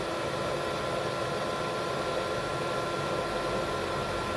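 Commodore Amiga 4000 running just after power-on: a steady fan hum with a faint whine whose pitch has just risen and settled as it came up to speed. Two short sharp clicks near the end.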